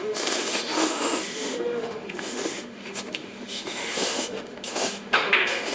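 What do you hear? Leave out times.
Several people slurping and chewing black-bean-sauce noodles (jjajangmyeon): a string of wet, uneven slurps from different mouths, some long, some short.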